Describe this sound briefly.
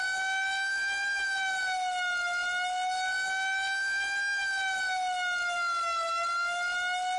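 Federal Signal Q1B electromechanical siren winding up into a wail and swinging up and down in pitch a few times.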